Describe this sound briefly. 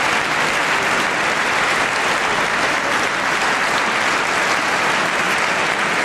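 Audience applauding steadily after a concert.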